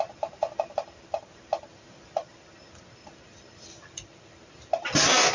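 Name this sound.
computer clicks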